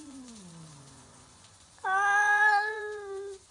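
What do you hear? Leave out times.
A ginger cat and a grey tabby cat caterwauling at each other in a territorial standoff.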